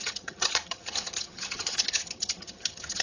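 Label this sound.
candy wrapper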